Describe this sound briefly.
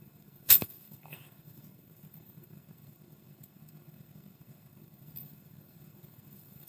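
Keokuk chert preform being worked for pressure flaking.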